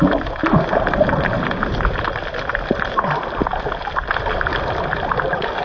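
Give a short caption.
Water sloshing and gurgling around a GoPro in its waterproof housing while snorkelling, heard muffled, with irregular low thumps.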